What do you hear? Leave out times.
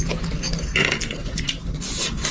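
Cutlery clinking and scraping on plates during eating.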